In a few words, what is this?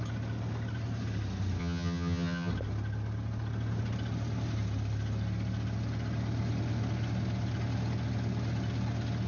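tractor engine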